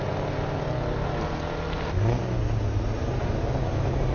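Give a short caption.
Vintage race car engines running at high revs as the cars race past.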